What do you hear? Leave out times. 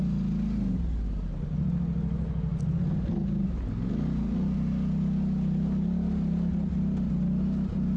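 Polaris Sportsman ATV's parallel-twin engine running under way, its pitch rising and falling with the throttle.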